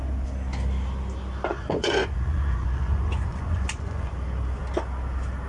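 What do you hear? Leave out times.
Metal hand tools, pliers and a screwdriver, clinking and knocking as they are handled and set down on a wooden workbench: a scattering of sharp clicks, a few in quick pairs, over a low steady hum.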